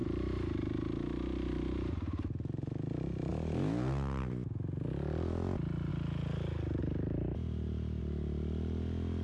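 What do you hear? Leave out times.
Husqvarna 701's single-cylinder engine working hard through deep soft sand, the revs rising and falling with the throttle.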